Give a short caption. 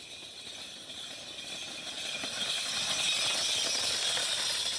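Racing water buffalo pairs pulling carts pass one after another, their bells jingling and their hooves and cart wheels clattering on the dirt track.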